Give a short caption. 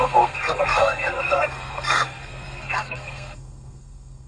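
Police radio scanner.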